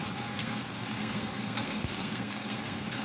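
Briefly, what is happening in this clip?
Stick (manual metal arc) welding arc crackling and sizzling steadily as a final weld run is laid.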